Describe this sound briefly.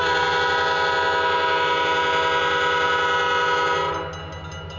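Diesel locomotive air horn, from ex-Maine Central GP7 #573, sounding the grade-crossing signal: long, long, short, long. Under it runs the low rumble of the diesel engine, growing louder as the locomotive nears, with a crossing bell ringing.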